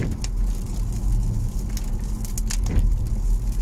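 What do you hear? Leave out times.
Car cabin noise while driving on a wet road: a steady low rumble of engine and tyres.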